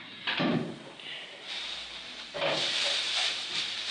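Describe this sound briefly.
Handling noise close to the phone's microphone.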